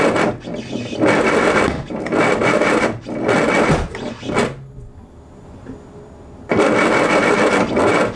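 Classic Mini A-series four-cylinder engine with an Arden 8-port head being cranked on the starter in three bursts, a short one, a longer one of about three seconds, and another near the end, with a pause between. The engine does not catch: it won't start.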